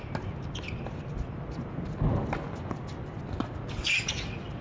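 Tennis ball bouncing on a hard court, with scattered sharp pops and knocks of ball and racket. A low thud comes about two seconds in, and a short, loud hissing burst just after four seconds in.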